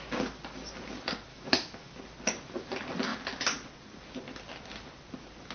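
Louis Vuitton Pochette Métis handbag being handled: irregular light clicks and rustles of its canvas, leather and metal hardware.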